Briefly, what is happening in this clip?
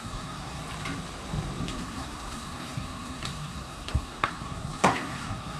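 Cooking oil bubbling and sizzling gently in a frying pan as fried bread rolls are lifted out with metal spatulas, with scattered light clicks and taps of the spatulas against the pan and the perforated steel draining plate.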